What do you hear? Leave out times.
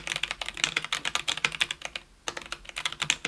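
Typing on a KBDfans Tofu 65% aluminum keyboard with stock NovelKeys x Kailh BOX Heavy Burnt Orange tactile switches (60g/80g), an aluminum plate and GMK keycaps.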